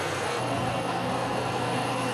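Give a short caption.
Aircraft engines droning steadily in flight, heard from aboard an aircraft, with a low steady hum under the noise.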